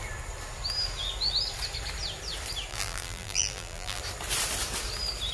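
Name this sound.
birds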